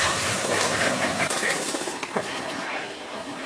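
Rubber-finger chicken plucker drum running with a steady motor hum and rattle while water is splashed into it. The motor hum cuts off about halfway through.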